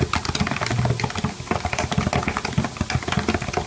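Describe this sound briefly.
Continuous typing on a Happy Hacking Keyboard Professional with 45 g Topre switches lubed with Krytox 103: a quick, uneven stream of key presses.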